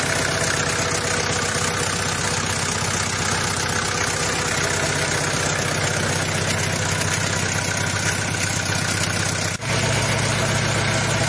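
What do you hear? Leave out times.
Daihatsu Taft engine idling steadily.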